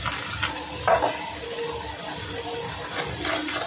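Water poured from a plastic cup into a steel bowl of maida and cornflour, then a plastic spoon stirring it into a thin batter against the steel bowl. Faint throughout, with a light knock about a second in.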